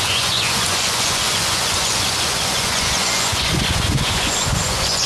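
Outdoor garden ambience: a steady faint hiss with a few short bird chirps. A few irregular low bumps come a little past halfway.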